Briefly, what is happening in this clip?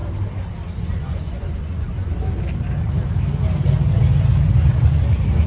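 Outdoor ambience of people talking in the background over a steady low rumble.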